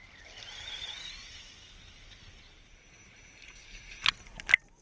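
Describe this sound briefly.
Axial Wraith radio-controlled rock crawler driving through a shallow river: its electric motor whines, rising in pitch in places, amid water sloshing and splashing. Several sharp knocks stand out.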